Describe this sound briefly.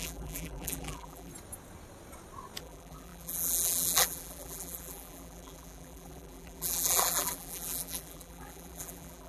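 A tiny metal spatula clicking and scraping against a miniature iron kadai while a small pancake is cooked and turned.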